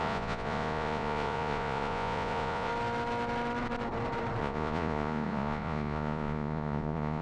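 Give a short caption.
Opel Astra rally car's engine at racing pace, heard from inside the cabin.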